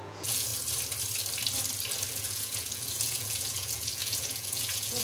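Kitchen tap running into a stainless-steel sink, the stream splashing over pieces of fish being rinsed by hand. The water starts suddenly about half a second in and runs steadily after that.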